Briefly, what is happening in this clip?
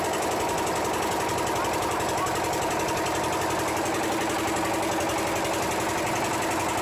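Small river boat's engine running steadily while under way, loud and close.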